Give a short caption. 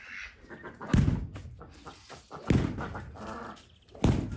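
Eight heavy chopping blows, a pause after the first three.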